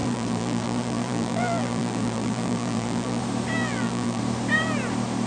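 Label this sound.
kitten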